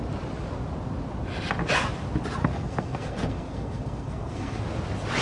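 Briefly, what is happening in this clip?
Handling sounds of a plastic gear-oil bottle being raised to the front differential's filler hole, with three short rustles.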